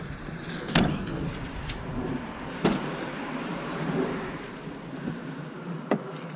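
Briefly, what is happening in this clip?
Four sharp knocks and bumps as a large, heavy flat-screen TV with a metal back is carried and handled, over a steady rushing noise.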